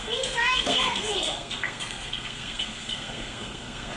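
A young child's high-pitched wordless vocal sounds, short rising squeals and calls in roughly the first second, then only quiet room noise.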